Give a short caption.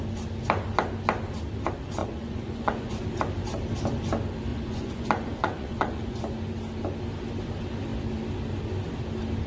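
A chef's knife chopping ginger on a plastic cutting board.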